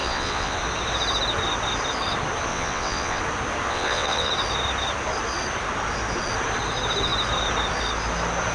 Yeoeui-cheon Stream, Cricket Chirping
여의천 물살, 풀벌레
서울, 대한민국, 24 September 2019, ~17:00